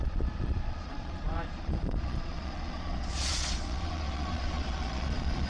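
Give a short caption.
GBRf Class 66 diesel locomotive.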